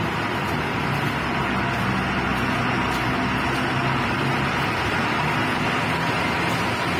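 Steady drone of diesel machinery running inside a rock tunnel: a low engine hum under a constant rushing noise, with no breaks or changes.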